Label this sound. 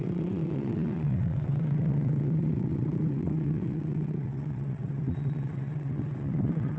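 motorcycle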